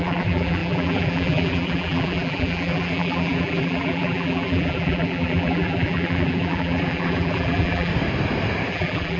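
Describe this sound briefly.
Freight train of tank wagons rolling past.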